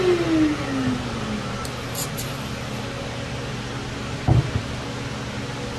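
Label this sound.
electric motor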